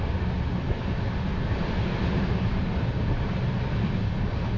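Moving passenger train heard from inside the coach: a steady rumble of the running gear on the track mixed with rushing air from the open window.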